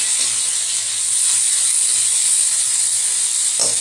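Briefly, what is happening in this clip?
Chopped onion, tomato, peas and peanuts sizzling steadily in a metal kadhai while a metal spatula scrapes and clicks against the pan as they are stirred.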